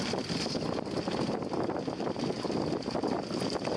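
Strong wind buffeting the microphone over choppy lake water around a small rowboat, a steady rumbling rush. Near the end a hooked pike splashes briefly at the surface beside the boat.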